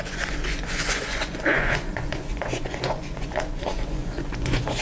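A fabric bicycle saddlebag, packed tight with a CO2 inflator, pump and tools, being squeezed and worked closed by hand: irregular rustling and scraping of the fabric and its contents.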